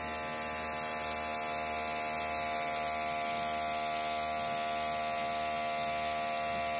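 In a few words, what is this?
airbrush compressor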